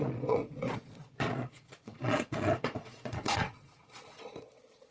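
Clatter of things being handled and moved: uneven rustles and knocks, with one sharp knock about three and a half seconds in.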